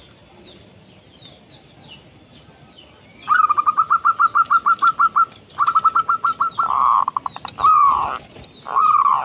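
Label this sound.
dove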